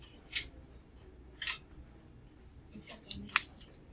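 A pink felt-tip highlighter drawn across a sheet of paper: a few faint, short scratching strokes, most of them in the last second.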